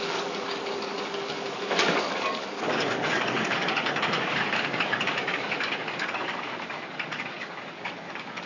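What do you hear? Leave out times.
Saxon-Meyer narrow-gauge steam tank locomotives at their depot.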